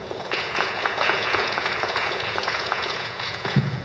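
Audience applauding, a dense run of clapping that fades out near the end. Just before it stops there is one sharp thump as the microphone on its stand is handled.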